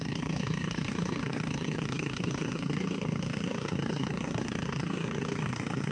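An engine running steadily at a constant speed, its pitch unchanging.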